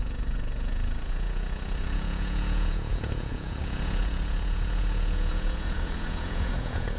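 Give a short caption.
Small race kart engine running under load as the kart is driven, its pitch rising and falling repeatedly as the throttle is opened and eased off.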